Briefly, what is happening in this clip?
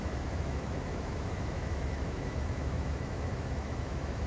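Steady, loud machinery rumble of a ship's engine room under way, deepest and strongest in the bass, with a faint steady high tone over it.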